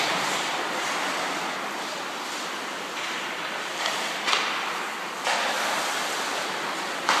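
Steady rushing noise, typical of wind buffeting the camera microphone outdoors, broken by a few short sharp knocks past the middle and a quick double knock near the end.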